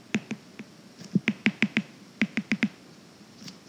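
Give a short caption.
A pen tapping and clicking against a writing surface during handwriting.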